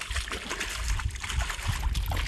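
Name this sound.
fish splash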